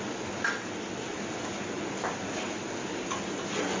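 Steel bowls and utensils clinking and knocking a few times, one sharp clink about half a second in and lighter knocks later, over a steady background hiss.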